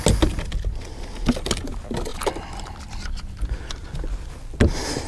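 Irregular clicks and light knocks of fishing tackle and boat handling while a double rig with two hooked speckled trout is reeled in and brought aboard. One sharp knock stands out about five seconds in.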